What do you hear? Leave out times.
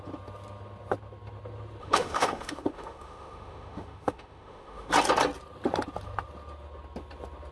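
Machinery working in a regular cycle.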